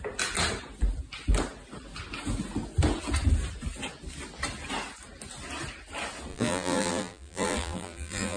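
A puppy moving about on a tile floor and nosing at a bag: scattered light clicks, soft knocks and rustles at irregular moments.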